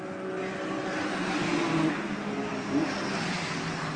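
Race car engine approaching along the pit lane, coming in for a pitstop. It grows louder, with two brief peaks about one and a half and two and a half seconds in.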